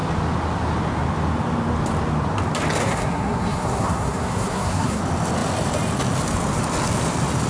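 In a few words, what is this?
ambient noise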